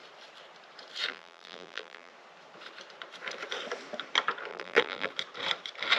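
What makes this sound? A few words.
light fixture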